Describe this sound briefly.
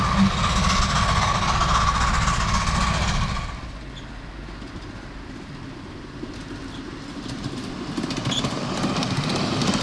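7½-inch-gauge miniature train running on track, its wheels rolling and rattling.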